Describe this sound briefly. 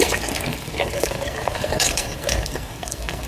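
Tap water running into a sink while soapy hands rub and rinse under it, with wet crackling and splashing.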